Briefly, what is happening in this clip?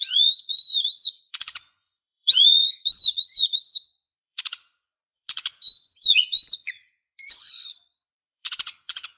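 Female oriental magpie-robin calling from a cage in short bursts of sharp chirps and whistled, up-and-down notes, separated by brief silences.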